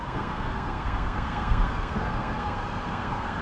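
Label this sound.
siren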